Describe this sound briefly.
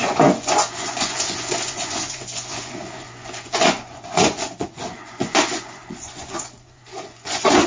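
Packing tape on a cardboard box being cut with a small blade and ripped off in irregular tearing and scraping strokes, with sharp clicks and short pauses between them.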